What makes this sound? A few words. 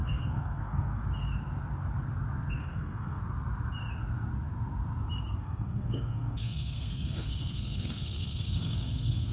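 insects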